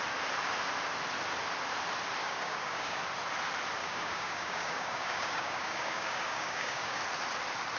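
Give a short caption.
Steady rushing noise of freeway traffic, an even roar of tyres with no distinct passes.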